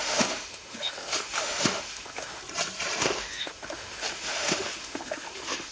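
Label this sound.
water splash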